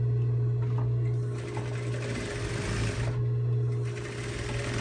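Industrial sewing machine stitching a seam in two runs of a second or two each, with a short stop between them, over a steady low hum.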